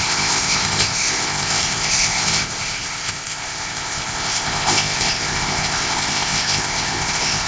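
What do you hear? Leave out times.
Mahindra Novo 755 DI tractor's diesel engine running steadily while it drives a Shaktiman Champion rotavator tilling soil.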